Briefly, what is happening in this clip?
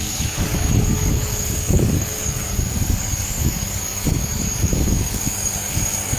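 RC stunt helicopter in flight.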